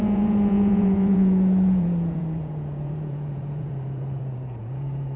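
Honda CB650R's inline-four engine and exhaust running with the revs falling steadily as the bike slows from high speed, the pitch sinking throughout. Near the end the note dips and steps back up once, a downshift.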